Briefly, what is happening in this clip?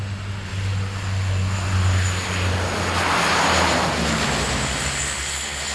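De Havilland Canada DHC-6 Twin Otter's two turboprop engines as the ski-equipped plane lands.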